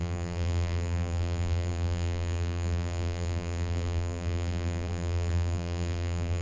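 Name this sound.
cricket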